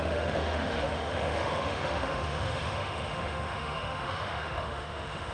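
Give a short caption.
Military helicopter in flight, its rotor and engine noise a steady low rumble that fades gradually as it flies away.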